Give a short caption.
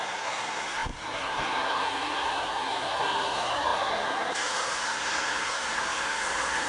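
Electric hot-air blower running steadily, blowing hot air to warm vinyl graphics for smoothing down. Its rushing tone shifts a few times.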